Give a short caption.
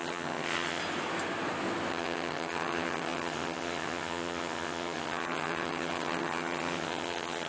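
Steady machinery noise: a constant hiss with a low hum under it, unchanging throughout.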